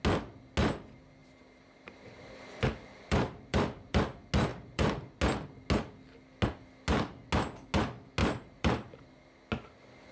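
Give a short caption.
Hammer striking a 30 mm socket set on a bearing's outer race, driving the bearing into a plastic snowmobile bogie wheel.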